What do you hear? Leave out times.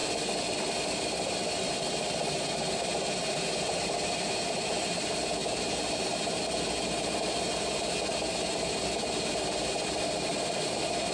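Metal lathe running steadily with its collet chuck spinning, as a tool bit turns and cuts off a short nickel stem.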